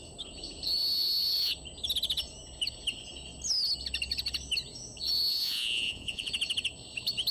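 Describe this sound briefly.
European greenfinch singing.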